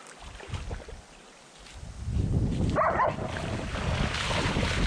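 A German shepherd gives a short whine about three seconds in. From about two seconds in it is set against a rough rushing noise that stays loud.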